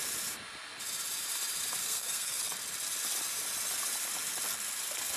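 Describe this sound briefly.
A turning tool cutting a spinning laminated wood platter on a lathe: a steady hissing shear as shavings peel off.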